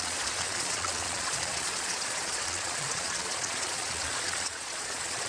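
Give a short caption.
Fast-flowing shallow river running over rocks: a steady rushing babble of water.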